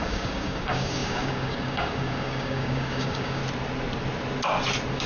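Knife cutting an apple on a wooden cutting board: a few scattered knocks and clicks, the loudest about four and a half seconds in, over a steady low hum.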